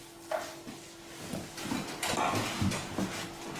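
Towel wiping over the damp, slackened hide head of a hanging hira-daiko drum, freshly steamed to shrink it: a few soft brushing strokes and light knocks, with a faint steady hum underneath.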